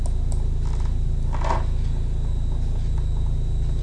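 Steady low electrical hum, with a few faint clicks and one short soft sound near the middle.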